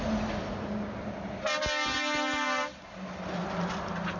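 Heavy trucks passing with their engines running; about two seconds in, a truck's air horns give one loud blast a little over a second long, several tones sounding together.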